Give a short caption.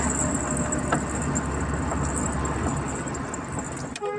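Truck running on the road, heard from inside the cab.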